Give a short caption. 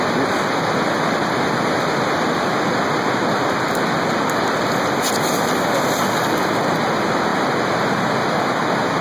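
Steady, unbroken rushing noise at an even level throughout.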